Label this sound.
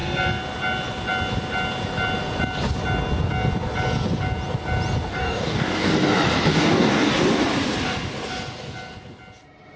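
train horn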